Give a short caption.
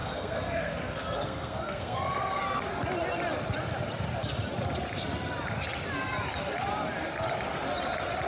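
Basketball being dribbled and bouncing on a hardwood gym floor during play, with sneakers squeaking and a steady babble of players' and spectators' voices.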